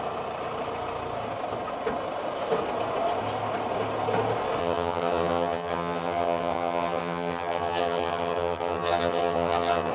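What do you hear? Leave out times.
Tractor diesel engine running at a high steady speed.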